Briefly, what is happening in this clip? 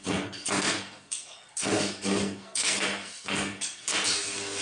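Electric arc from a homemade mains welder that uses a bucket of salt water as its current limiter, with the electrode struck against an iron pipe. It gives a string of short crackling, buzzing strikes.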